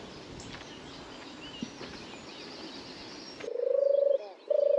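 Outdoor background noise with a few faint clicks, then a sudden cut about three and a half seconds in to loud, repeated pulsing animal calls of about half a second each, at a steady pitch, with birds chirping faintly behind.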